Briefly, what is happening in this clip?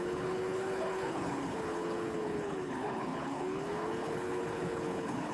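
Motorcycle engine under way, its revs rising and falling repeatedly as the rider works through curves and gear changes.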